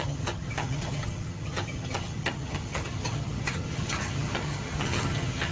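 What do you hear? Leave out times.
Metal spatula scraping and clacking on a large shallow steel pan while noodles and beef are stir-fried, with frying sizzle.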